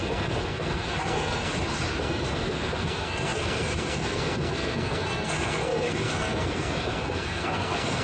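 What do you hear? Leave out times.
Freight train of open-top hopper cars rolling past at close range: a steady rumble and clatter of steel wheels on the rail.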